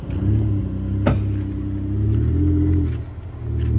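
Nissan Frontier's 3.8-litre V6 pulling the truck up a rutted dirt hill, its note rising and falling with the throttle, easing off briefly near the end and then picking up again. A single sharp click sounds about a second in.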